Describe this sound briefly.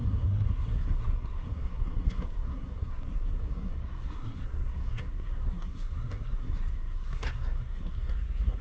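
Coach engine running with a steady low rumble heard inside the cabin, with a couple of sharp clicks.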